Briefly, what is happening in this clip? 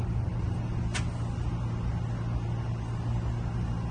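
Aerosol can of Collonil Carbon Pro waterproofing spray hissing as it is sprayed onto a lambskin handbag.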